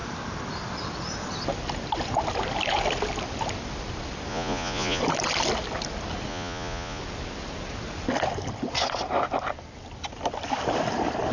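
Kayak paddle strokes in river water: a splash and drip from the blade every two to three seconds over a steady faint hiss of moving water and air.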